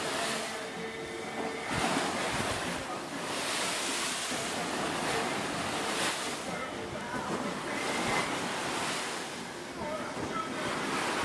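Rough sea breaking against a motor boat's hull: waves and spray rush along the side in repeated surges every second or two, with wind on the microphone.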